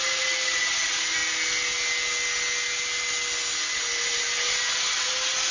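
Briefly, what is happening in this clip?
Electric angle grinder with a cutoff wheel cutting a metal fuel pickup tube.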